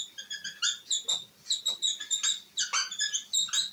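Dry-erase marker squeaking on a whiteboard while writing: a quick, uneven run of short high squeaks and light taps of the tip, several each second.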